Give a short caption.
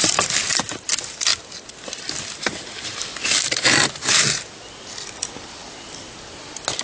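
Wooden sticks scraping and prodding among rocks and charcoal in an earth pit oven, with irregular bursts of crunching and scraping and a few sharp knocks.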